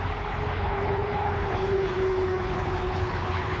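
Highway traffic going by close at hand: a steady low rumble and road noise, with a faint hum that swells around the middle and fades near the end.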